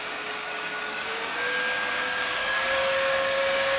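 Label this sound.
electric supercharger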